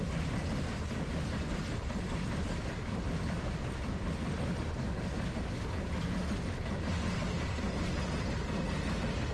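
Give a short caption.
Freight train wagons rolling steadily on the rails: a continuous loud noise of wheels on track that neither builds nor fades, with a few faint sharp clicks.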